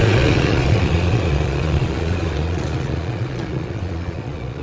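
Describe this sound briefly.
Engine of a passing motor vehicle, a steady low hum that slowly fades away as it moves off.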